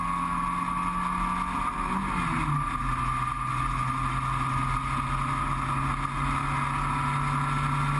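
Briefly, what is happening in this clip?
Sports racer's engine heard onboard under hard acceleration.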